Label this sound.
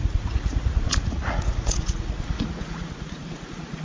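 wind noise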